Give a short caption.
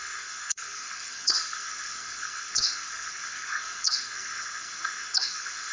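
Korean red bat (붉은박쥐, Hodgson's bat) calling.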